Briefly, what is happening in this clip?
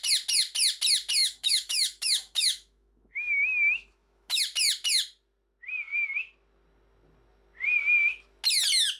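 Young rose-ringed parakeets calling: short calls that bend up and down in pitch, alternating with fast runs of rapidly repeated notes, one burst after another with brief pauses between.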